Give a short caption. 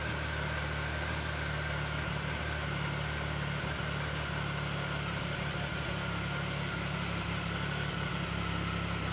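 Triumph Tiger 1050's three-cylinder engine started from cold, catching at once and idling steadily.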